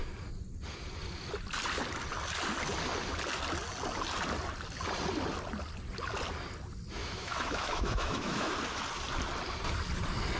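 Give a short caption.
Water splashing and swirling as a hooked wels catfish fights at the surface of a fast, flooded river, over a steady rush of water. The splashes come irregularly.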